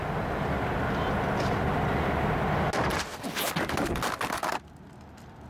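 Steady hum of the car, then about three seconds in a loud hit as a thrown object strikes the camcorder. A run of clattering follows as the camcorder is knocked over and tumbles, and just before five seconds the sound turns suddenly quieter and muffled as it comes to rest.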